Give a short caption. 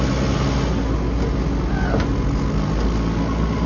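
JCB 3DX backhoe loader's diesel engine running steadily while the machine works through soft mud.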